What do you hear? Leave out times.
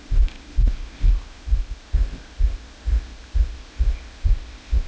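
Fishing reel being cranked to retrieve a topwater lure.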